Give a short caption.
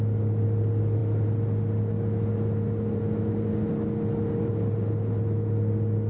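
Turboprop airliner's engines and propellers heard from inside the passenger cabin in flight.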